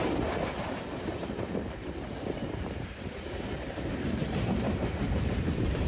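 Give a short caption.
Freight train cars rolling steadily past on the near track: a manifest of tank cars and covered hoppers, with a continuous rumble and wheels clicking over the rail joints. The noise swells and eases a little as the cars go by.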